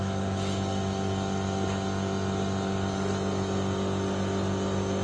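Steady machine hum: a running motor's low drone with several constant tones above it, unchanging throughout.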